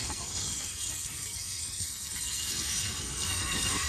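Double-stack container train's well cars rolling past close by, a steady rumble of wheels over the rails with fast clicking and clatter, the train moaning and groaning as it goes.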